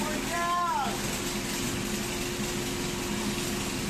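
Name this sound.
vehicle engine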